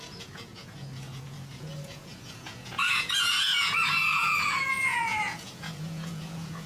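A rooster crowing once, about three seconds in, for two and a half seconds, the last drawn-out note falling in pitch.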